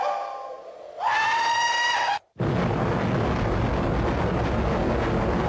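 A high, drawn-out tone that wavers and falls, then, after a brief break, the long, steady blast of a nuclear explosion.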